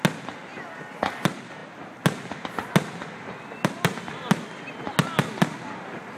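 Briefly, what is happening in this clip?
Aerial fireworks display.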